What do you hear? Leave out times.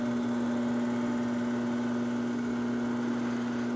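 Electric pottery wheel motor running with a steady hum while the wheel spins.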